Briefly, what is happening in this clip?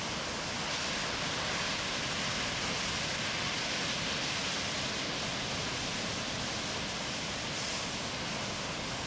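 Ocean surf breaking on the beach: a steady rush of small waves, with wind buffeting the microphone.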